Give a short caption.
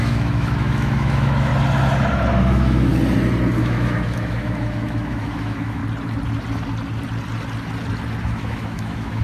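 Muddy floodwater rushing fast past the bank, with a steady low rumble.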